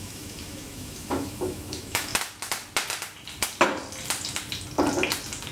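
Curry leaves sizzling in hot coconut oil in a frying pan. A steady hiss for about two seconds, then sharp crackles and spatters as the leaves fry.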